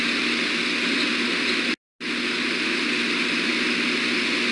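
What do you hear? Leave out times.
Steady, loud hiss with a low hum from an outdoor nest-camera microphone, cutting out completely for a moment several times.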